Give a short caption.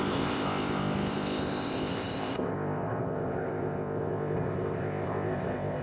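Tupolev Tu-142 maritime patrol aircraft's four turboprop engines running loud.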